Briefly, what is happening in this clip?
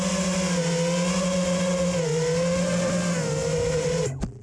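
Armattan Chameleon FPV quadcopter's brushless motors and propellers whining at a steady throttle, the pitch wavering slightly.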